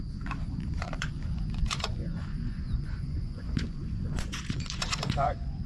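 Several .22 LR rimfire rifle shots at uneven intervals, sharp and short. The loudest comes about four seconds in, followed by a quick run of shots just after.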